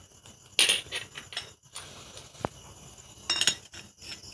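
Metal clutch plates clinking together as they are stacked into the clutch basket of a Lifan 160cc motorcycle engine: two short bursts of clinks, about a second in and about three and a half seconds in, with a single light tick between.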